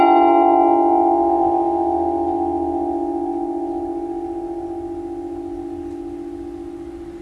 Pl. Faidherbe, Bapaume, France - Carillon de l'hotel de ville de Bapaume
Bapaume (Pas-de-Calais)
Carillon de l'hôtel de ville
ritournelles automatisées